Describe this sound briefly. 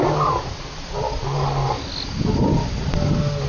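Lions roaring.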